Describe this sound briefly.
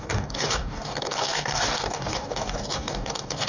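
Foil trading-card booster pack being handled and torn open by hand, its wrapper crinkling.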